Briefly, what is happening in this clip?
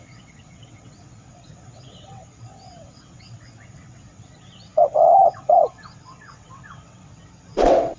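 Spotted dove cooing.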